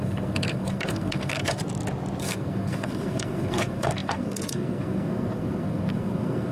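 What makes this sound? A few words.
toy blaster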